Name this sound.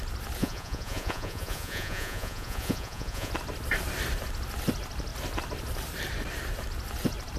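footsteps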